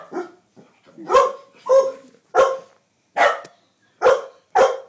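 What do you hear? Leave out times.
A dog barking at a remote-control toy car it is chasing.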